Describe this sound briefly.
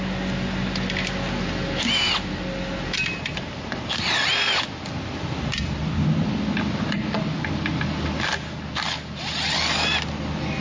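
Cordless power driver with a socket backing out timing-cover bolts in many short runs, its motor whine rising and falling in each, with sharp clicks between runs.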